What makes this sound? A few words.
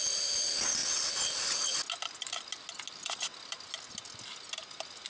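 bandsaw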